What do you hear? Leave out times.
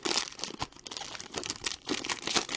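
Silver foil trading-card pack wrapper crinkling and tearing as it is opened by hand.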